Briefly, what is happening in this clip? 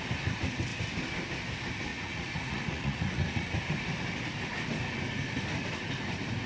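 WAP-7 electric locomotive passing at speed, about 80 km/h.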